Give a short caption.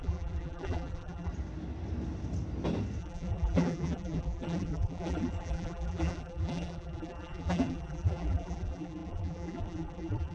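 Electric train running along the track: a steady low rumble with irregular clicks and knocks as the wheels cross rail joints and points.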